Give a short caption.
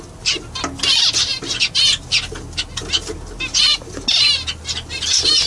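Caged zebra finches calling: a busy, continuous run of short, nasal chirps in quick bursts, with brief pauses between bursts.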